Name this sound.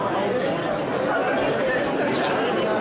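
crowd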